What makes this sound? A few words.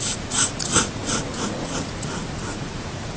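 marker pen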